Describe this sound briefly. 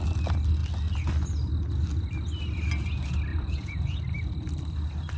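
Soft scraping and patter of potting mix as a metal scoop digs into the bag and pours into a pot. A steady low rumble lies underneath, with faint bird chirps and a faint steady high tone.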